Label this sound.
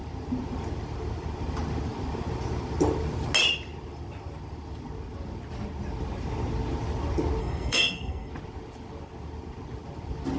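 baseball bat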